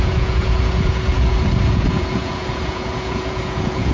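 Low, steady rumble of a coach bus's engine and road noise, with a thin steady hum above it.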